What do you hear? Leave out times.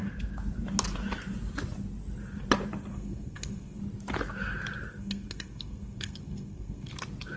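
Hands kneading wet, sticky slime in a plastic bowl: faint scattered squelches and sticky clicks. The slime is still slow to come together.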